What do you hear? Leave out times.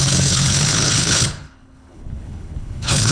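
Cordless impact wrench hammering in short bursts as it runs down the top nut on a Miata rear strut and coil spring assembly held in a spring compressor. There are a few light clinks.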